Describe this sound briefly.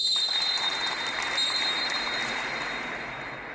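A long, shrill, steady tone over a hiss.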